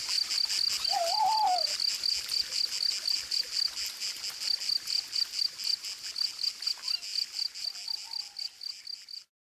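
A high-pitched rhythmic chirping, about five pulses a second, slowly fading out and stopping near the end, with a short wavering whistle about a second in.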